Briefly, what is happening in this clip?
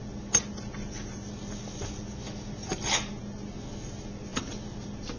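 A spoon scooping baking soda out of a cardboard box.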